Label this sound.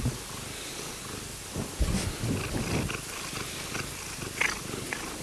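cat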